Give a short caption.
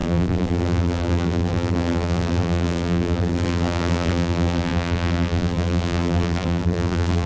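Wind blowing across the microphone in uneven gusts over the steady wash of water.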